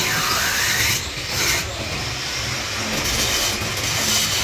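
Handheld angle grinder grinding steel, its whine dipping and rising again as the disc bites, over a continuous rasping noise.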